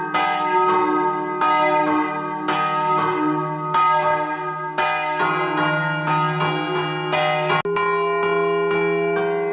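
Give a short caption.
Three-bell set of bronze church bells in E-flat, cast by De Poli in 1947, chimed by hand while hanging still: ringers pull chains tied to the clappers to strike a rhythmic scampanottata.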